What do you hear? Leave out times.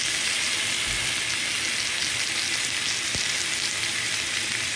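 T-bone steak sizzling in melting butter in a hot skillet.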